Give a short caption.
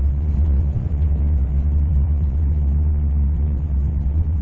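Steady low rumble of an ITX-Saemaeul electric multiple-unit train running at speed, heard from inside the passenger cabin.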